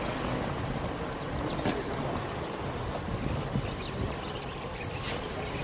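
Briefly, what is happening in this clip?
Insects giving a steady high-pitched drone over faint background noise, with a couple of faint clicks.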